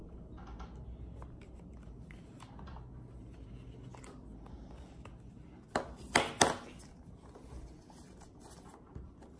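Cardboard phone box and its contents being handled on a wooden desk: soft rustles and small clicks, with a few sharp knocks close together a little past the middle.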